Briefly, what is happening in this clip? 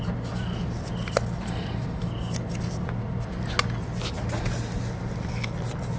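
Small slips of paper being folded and creased by hand, with light rustling and occasional crisp clicks, over a faint steady low hum.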